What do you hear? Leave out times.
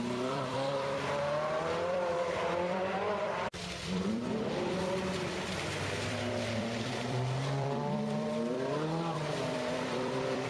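Ferrari 458 Italia V8 engines revving as the cars accelerate past one after another, their pitch climbing and falling with each pull.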